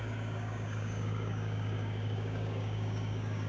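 Off-road vehicle's engine running steadily under load as it pushes through swamp water, heard from inside the cabin; the revs drop a little just after the start and then hold.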